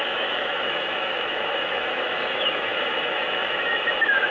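Hiss of 40-metre band noise from a Sproutie Mk II regenerative shortwave receiver's speaker as it is tuned across the band. Past the middle a broken Morse code tone comes in and slides steadily down in pitch as the tuning dial turns.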